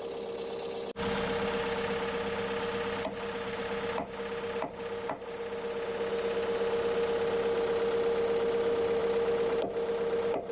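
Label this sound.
hammer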